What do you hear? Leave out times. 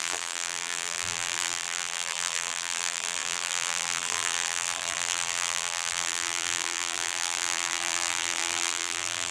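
N-gauge model electric trains running on a layout: a steady, high-pitched rattling hiss of small metal wheels rolling over the track.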